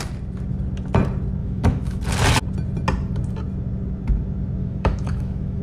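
Kitchen handling noises: a few sharp knocks and clinks of a plate and utensils on a countertop, the loudest about a second in, and a short rustle around two and a half seconds in, over a faint steady hum.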